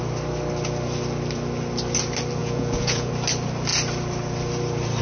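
Short rustles and ticks of a plastic stencil sheet and notebook pages being handled, clustered in the middle, over a steady low hum.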